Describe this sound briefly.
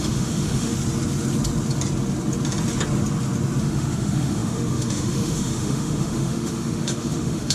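Metal tongs clicking against the pellet grill's cast grates as chicken halves are turned, over a steady mechanical hum.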